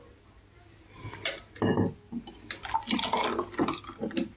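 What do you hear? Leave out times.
A glass bowl knocking and clinking against drinking glasses while a thick blended Oreo and milk mixture is poured into them, with soft pouring and dripping. About a dozen separate knocks.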